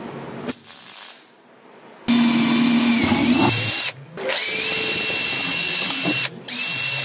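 Electric drill boring into a plastic jerry can, run in three bursts of about two seconds each, its motor whine climbing each time it spins up.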